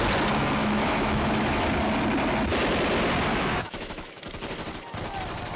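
Action-film gunfire: a dense, continuous burst of rapid machine-gun fire for about four seconds. It then drops to quieter, scattered single shots.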